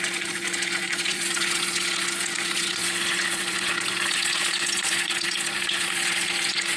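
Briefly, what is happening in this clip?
Raw köfte meatballs frying in hot oil in a pan.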